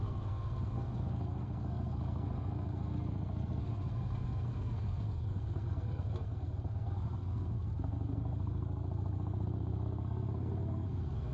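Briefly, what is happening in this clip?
Harley-Davidson Sportster XL 1200 Custom's air-cooled V-twin engine running, a steady low drone whose pitch rises and falls a little as the revs change.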